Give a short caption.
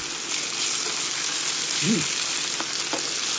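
Gyros meat strips sizzling steadily as they fry in a non-stick pan.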